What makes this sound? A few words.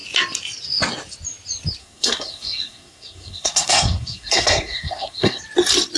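grater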